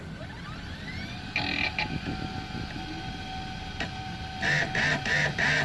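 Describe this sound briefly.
Toshiba Satellite Pro 420CDT laptop starting up: a faint rising whine as a drive spins up, a short burst of drive noise.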